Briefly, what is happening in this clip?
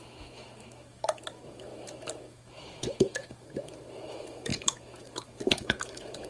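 Plastic toy bottle of gold slime being shaken upside down.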